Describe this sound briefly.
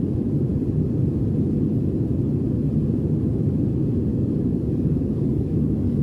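Steady low drone of a passenger plane's engines and rushing air, heard inside the cabin in flight.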